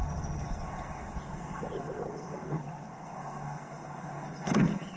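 Steady low wind rumble on the microphone, then one sharp knock on the plastic kayak's hull or fittings about three-quarters of a second before the end.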